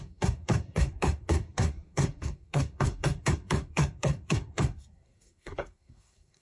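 Light, quick hammer taps on a steel pin punch, about four a second for some five seconds, then one more tap a second later, driving a barrel pin out through the wooden forestock of a percussion long rifle.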